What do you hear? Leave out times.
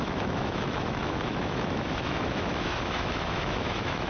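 Steady wind rush buffeting the microphone over the drone of a weight-shift microlight trike's engine and pusher propeller in level cruising flight.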